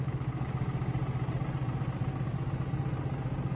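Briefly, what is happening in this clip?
Farm tractor engine idling steadily.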